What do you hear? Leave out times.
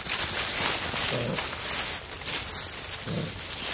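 Dry fallen leaves rustling and crackling as puppies scramble and tussle in the leaf litter.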